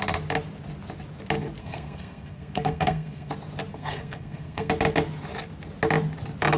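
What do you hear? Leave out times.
Small laser-cut plywood model-kit parts clicking and tapping as they are handled, pressed together and laid on a cutting mat: light, irregular clicks.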